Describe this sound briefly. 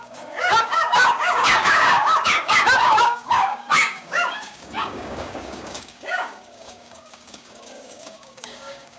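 Dogs in kennel cages barking and yapping, many sharp barks overlapping in quick succession.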